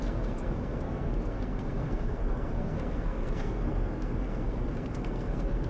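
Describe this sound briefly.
A car driving, heard from inside the cabin: a steady rumble of engine and road noise, with a few faint clicks.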